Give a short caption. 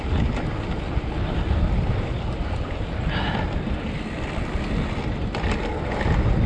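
Wind rushing over the microphone of a moving mountain bike, with tyre noise on dirt and scattered knocks and rattles from the bike over bumps.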